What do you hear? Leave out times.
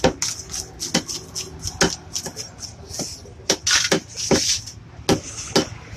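A cleaver striking and scraping fish on a wooden log chopping block as the fish are scaled and cut.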